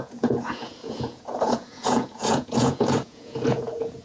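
Phillips screwdriver turning screws out of a desktop computer's sheet-metal drive bracket: a series of short scraping clicks, several a second at times.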